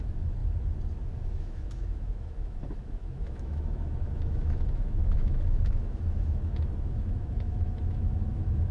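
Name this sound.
car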